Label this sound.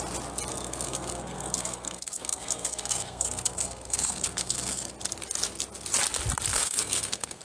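footsteps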